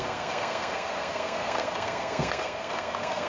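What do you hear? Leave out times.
Steady machinery noise of a fruit packing line, with roller conveyors running and a carton-sealing machine. A few short knocks of boxes or fruit clatter through it.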